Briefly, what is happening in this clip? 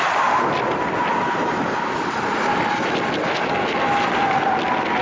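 Canadian Pacific freight train passing close below.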